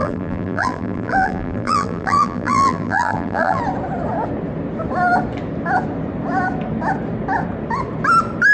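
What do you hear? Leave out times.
Four-week-old Australian Labradoodle puppies whimpering and yipping in short, high-pitched calls that come in clusters.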